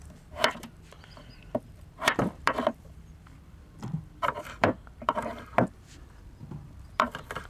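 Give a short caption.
Knife chopping vegetables on a cutting board: irregular sharp knocks.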